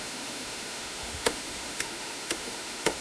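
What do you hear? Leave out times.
Steady rush of a shallow stream running over rocks.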